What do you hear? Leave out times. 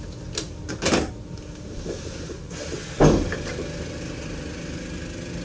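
Several clicks and knocks.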